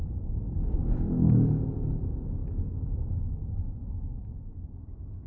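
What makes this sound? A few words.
car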